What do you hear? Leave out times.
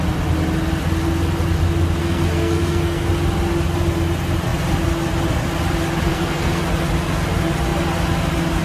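Bus engine running under load, heard from inside the passenger cabin as a steady deep rumble.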